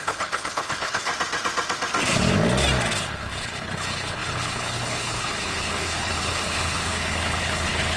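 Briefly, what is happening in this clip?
A 2019 SsangYong Rexton Sports 2.2 diesel engine cranking on the starter.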